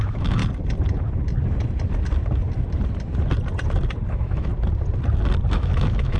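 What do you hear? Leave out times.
A rig pulled by two Siberian huskies rolling fast over a bumpy dirt trail: a steady low rumble with many quick rattles and knocks.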